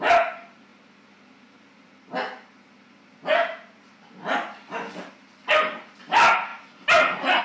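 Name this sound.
dog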